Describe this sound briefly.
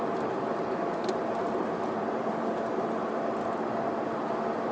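Steady road and engine noise of a car cruising at highway speed, heard from inside the cabin.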